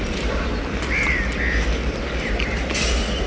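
Steady low hum under faint background noise, with two short chirps a little over half a second in and a faint thin whistle-like tone near the end.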